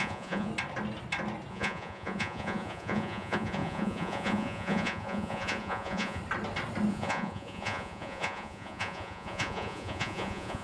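Slow diesel boat engine chugging with a steady knock, about three beats a second.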